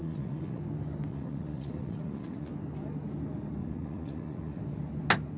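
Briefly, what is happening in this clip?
Cableway gondola in motion: a steady low rumble and hum.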